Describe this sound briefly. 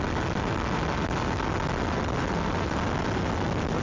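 BMW G 310 RR motorcycle being ridden at speed: a steady rush of wind over the microphone with the single-cylinder engine running underneath.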